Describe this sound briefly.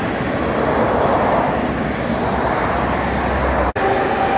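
Electric passenger trains passing slowly on the tracks, rumbling and clattering over the rails.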